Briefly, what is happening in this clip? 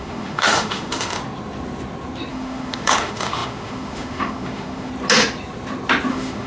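Scattered plastic clicks and taps from a snowmobile handguard mirror being handled and turned on its mount, about seven short knocks.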